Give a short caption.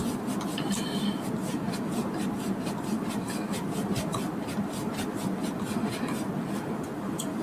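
Small screwdriver driving a screw into the metal and plastic skull and jaw of a Terminator T-800 model kit.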